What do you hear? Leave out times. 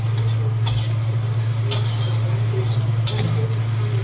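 A metal spatula stirs and tosses bean sprouts in a wok, with several sharp clinks of the spatula against the pan. A steady low hum runs underneath.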